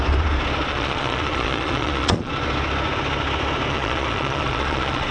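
Diesel semi truck engine idling steadily, with one sharp click about two seconds in.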